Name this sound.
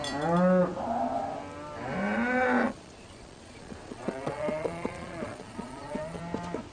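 goose, cow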